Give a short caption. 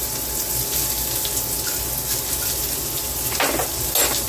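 Chopped sausage, onion and sweet pepper browning in a cast-iron skillet: a steady sizzle.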